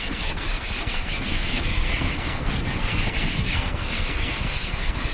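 Hands rubbing and scraping over the fabric-covered headliner board, an irregular run of scratchy strokes.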